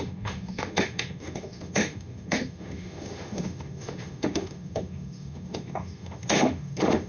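Clicks and knocks from a Ryobi 40-volt cordless push mower's folding handle and its clamps being worked, plastic and metal parts clattering, with a few louder knocks near the end as the mower is handled into its upright storage position.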